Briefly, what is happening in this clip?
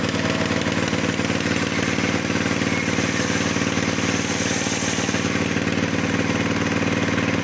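Diesel engine running steadily, belt-driving a sawmill circular saw as the blade rips a long timber plank lengthwise.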